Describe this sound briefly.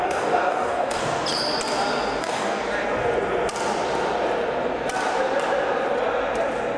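Badminton being played in a large sports hall: repeated sharp racket hits on the shuttlecock and thuds of players' shoes on the wooden court, over steady background chatter of onlookers.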